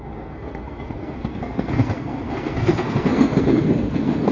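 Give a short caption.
R46 New York City Subway train passing close and pulling into the station: a loud rumble with wheels clattering over rail joints.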